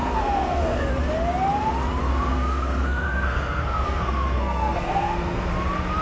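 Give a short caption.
Fire engine siren wailing, its pitch rising and falling slowly, about four full sweeps, with the truck's engine rumbling steadily underneath.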